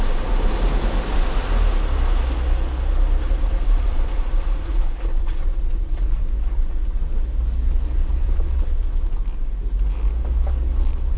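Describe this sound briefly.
Off-road 4x4 driving slowly along a dirt trail, a steady low rumble of engine and drivetrain picked up at the hood.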